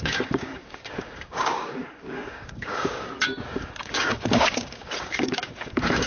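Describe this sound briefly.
Irregular knocks, scrapes and rustling from a shield-mounted camera during a sparring bout between gladiators, with blows landing on the shields and some voices in between.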